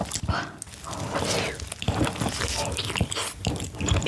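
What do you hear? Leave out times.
Close-miked chewing of a whole steamed squid with its innards: wet, sticky mouth sounds, dense with small rapid clicks.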